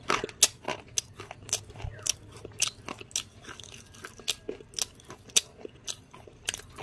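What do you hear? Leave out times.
Slate pencil being chewed.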